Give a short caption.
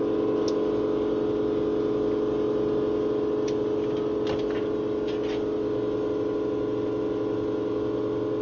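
Steady electric machine hum of unchanging pitch, with a few light clicks over it.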